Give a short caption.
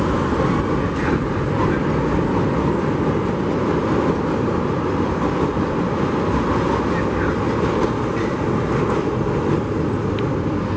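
Chicago 'L' 5000-series rapid transit cars running at an elevated station: a steady noise of steel wheels on the rails and the cars' motors, with a few faint squeals.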